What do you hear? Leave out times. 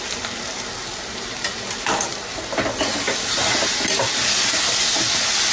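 Onion masala frying in oil in a kadai, sizzling steadily.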